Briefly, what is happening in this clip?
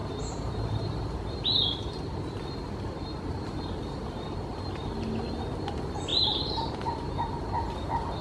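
Forest ambience: a faint steady high trill throughout.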